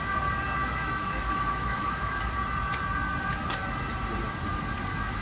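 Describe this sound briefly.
Street traffic rumbling.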